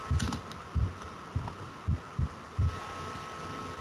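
Keystrokes on a computer keyboard: about seven dull, low taps at uneven spacing, the first with a sharper click, over a faint steady hum.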